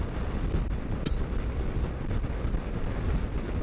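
Loud wind noise buffeting a helmet-side-mounted action camera's microphone on a motorcycle at road speed, in gusty wind, a steady rumbling roar with no words.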